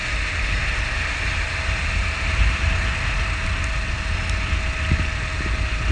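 Honda NX400 Falcon's single-cylinder engine running at a steady cruise, holding one even note, under heavy wind rumble on the microphone.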